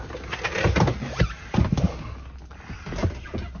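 Handling and movement noises: several sharp knocks and rustles bunched between about one and two seconds in, then quieter rustling, as someone shifts about in the seats and moves the phone.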